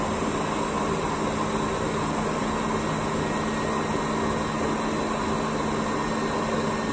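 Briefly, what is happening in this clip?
A few knocks and clicks as the food processor's lid is fitted.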